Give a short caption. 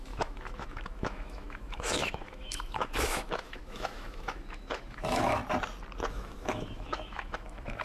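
Close-miked eating sounds: strands of sauce-coated enoki mushrooms slurped up several times in long noisy pulls, between wet, crunchy chewing and bites. A fork scrapes and taps on the metal tray.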